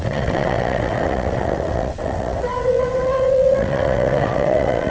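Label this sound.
dive bomber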